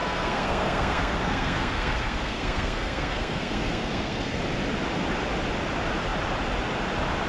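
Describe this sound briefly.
Loud, steady rush of ocean surf breaking on the beach, mixed with wind buffeting the microphone.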